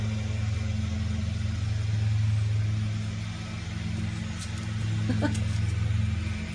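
Steady low mechanical hum, like an engine or motor running, with a brief rising squeak and a couple of clicks about five seconds in.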